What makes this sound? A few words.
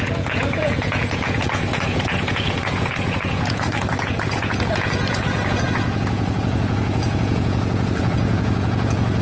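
applause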